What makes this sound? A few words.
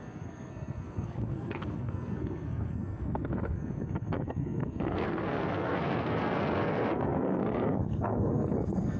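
wind noise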